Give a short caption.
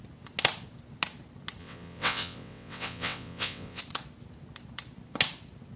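Wood fire burning in a fireplace, crackling with irregular sharp pops and snaps, some much louder than others.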